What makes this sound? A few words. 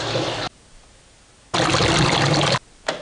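water tap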